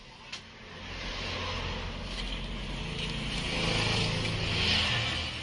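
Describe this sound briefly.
Low engine rumble of passing road vehicles, swelling and fading in waves.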